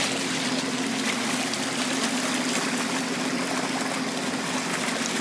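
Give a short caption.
A boat's motor running steadily at low speed, a constant even drone, with water noise around it.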